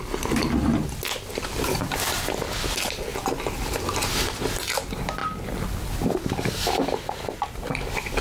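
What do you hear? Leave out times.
Close-miked biting and chewing of soft Hostess Twinkie Sno Ball cakes (marshmallow and coconut coating over chocolate cake), full of wet mouth clicks and smacks.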